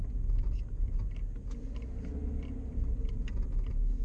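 A car driving, a steady low rumble with small clicks and rattles scattered over it.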